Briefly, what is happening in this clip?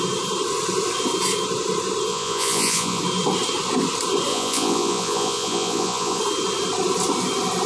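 Hyundai Robex 215 crawler excavator working: steady diesel engine and hydraulic drone as it digs rock and swings to load a tipper truck, with a couple of sharp knocks of the bucket on rock.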